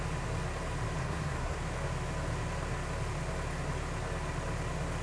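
Steady low rumble and hum of a vehicle, even in level throughout.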